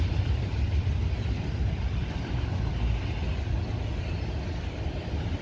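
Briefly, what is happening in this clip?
Union Pacific diesel locomotives hauling a double-stack intermodal train past.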